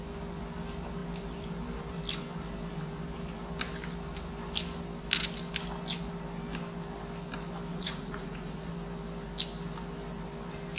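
Close-miked chewing of a mouthful of jajangmyeon (black bean noodles), with scattered wet mouth clicks and smacks over a steady low hum.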